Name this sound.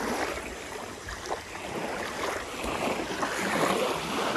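waves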